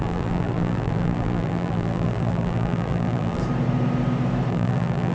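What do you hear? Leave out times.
Engine running steadily with a low, even hum.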